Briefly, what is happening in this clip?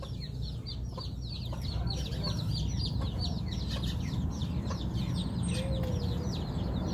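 A flock of ducklings peeping: many short, high cheeping calls overlapping one another, over a steady low rumble.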